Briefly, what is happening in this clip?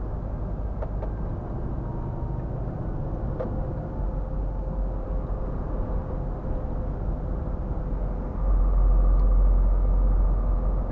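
Scania R450 truck's 13-litre inline-six diesel droning steadily while driving, heard from inside the cab along with road noise.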